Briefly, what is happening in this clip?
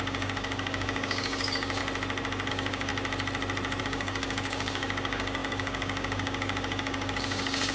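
Home-movie film projector running: a steady mechanical whirr and clatter over a constant hum, with a few faint clicks.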